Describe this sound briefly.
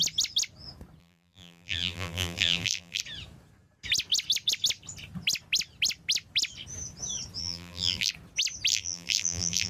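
Ciblek (prinia) singing.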